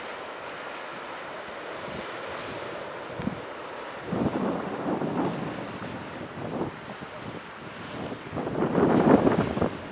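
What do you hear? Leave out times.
Sea surf washing in on a rocky shore, with wind buffeting the microphone.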